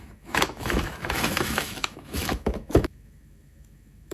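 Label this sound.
paper bag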